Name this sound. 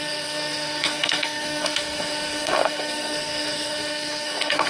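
electrical hum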